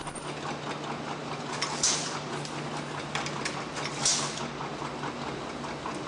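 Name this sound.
filling machine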